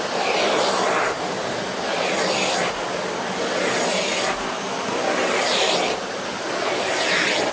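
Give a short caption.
Vacuum cleaner running.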